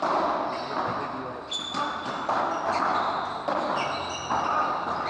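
Padel rally: a ball struck by solid padel rackets and bouncing off the court floor and walls, about eight or nine sharp pocks that echo in a large hall, the loudest near the end. Short high shoe squeaks sound between the hits.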